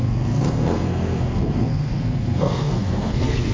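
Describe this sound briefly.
Sport motorcycle engines running through town at low speed, revving up and down over and over as the riders roll on and off the throttle and shift gears, over a steady low engine hum.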